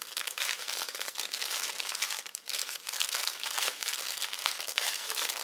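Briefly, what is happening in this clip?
Small plastic bags of round diamond painting drills crinkling and crackling continuously as they are handled and shuffled.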